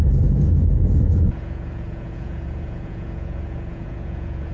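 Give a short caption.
Car road noise from inside the cabin: a loud, low rumble while driving.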